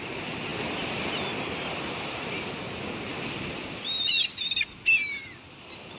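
A steady rushing wash like ocean surf, with birds chirping over it in short falling calls. The calls come in a cluster about four to five and a half seconds in, as the rushing fades away.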